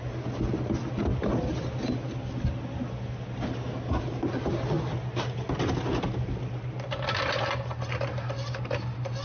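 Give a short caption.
Hand work on a car's rear fender liner and its fasteners: scattered short clicks and knocks of plastic and small metal parts over a steady low hum.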